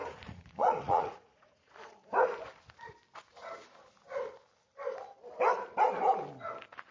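Dogs barking: a run of short barks in clusters, thinning out to faint scuffs near the end.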